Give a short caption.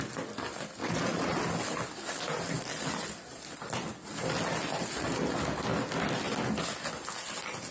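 Plastic bubble wrap around a large bag of dry dog food crinkling and crackling in irregular bursts as a small dog bites, chews and tugs at it, tearing the packaging.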